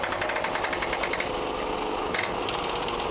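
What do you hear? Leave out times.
Historic tram running on street track, heard from the driver's cab.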